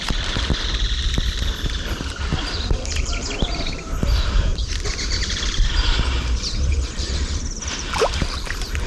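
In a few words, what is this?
fishing reel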